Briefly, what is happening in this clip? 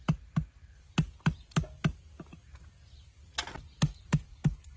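Large knife repeatedly striking an eel held on a wooden tree-stump chopping block.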